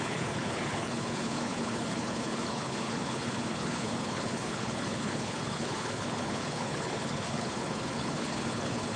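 Steady low hum of vehicle engine noise over a faint even hiss, with no distinct events.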